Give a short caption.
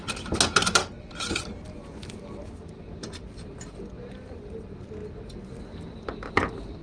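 Hand tools and small metal parts clinking on a workbench.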